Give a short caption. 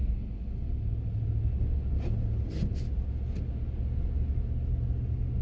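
Car interior while driving slowly on a snow-covered road.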